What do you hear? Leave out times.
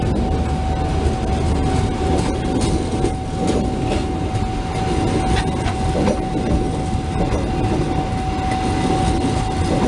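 Passenger train coaches rolling slowly past, a steady low rumble dotted with many clacks of the wheels. A steady high whine sounds throughout.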